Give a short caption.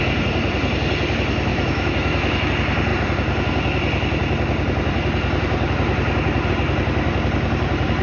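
Jet engines of an Airbus A320-family airliner running at taxi power: a steady, loud low rumble with a higher whine on top.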